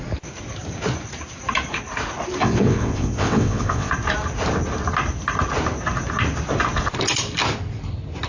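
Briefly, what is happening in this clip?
Scattered clinks and knocks of small metal engine parts and tools being handled as a flange and fuel-line fitting are put on and their nuts threaded.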